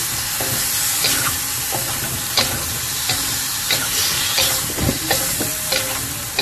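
Chicken, squid, shrimp and carrots sizzling in a hot wok while two wooden spatulas stir and toss them, with irregular clacks and scrapes of the spatulas against the wok.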